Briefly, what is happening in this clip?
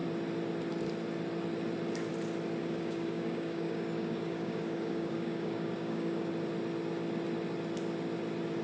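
Steady mechanical hum at a constant pitch, with a few faint light clicks now and then.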